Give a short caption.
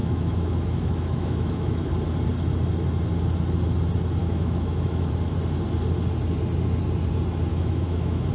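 Steady low drone of a Bombardier Dash 8 Q400's turboprop engines and six-bladed propellers in cruise, heard from inside the passenger cabin.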